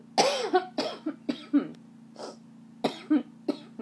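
A woman's coughing fit: several hard coughs in quick succession, with short gaps between them.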